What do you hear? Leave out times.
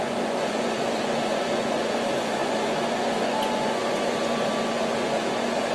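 Steady low hum with hiss: indoor room tone, unchanging throughout.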